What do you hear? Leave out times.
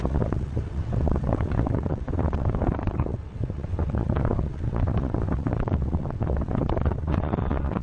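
Polaris RZR side-by-side's engine running steadily as it cruises down a gravel trail, a constant drone with the rattle of the ride.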